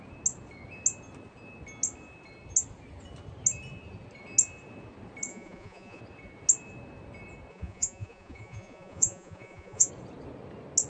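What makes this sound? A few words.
northern cardinal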